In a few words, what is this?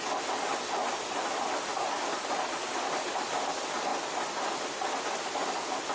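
rain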